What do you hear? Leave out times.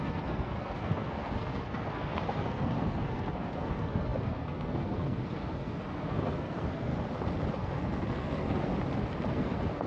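Wind buffeting the microphone outdoors: a steady rushing noise with an uneven low rumble beneath it.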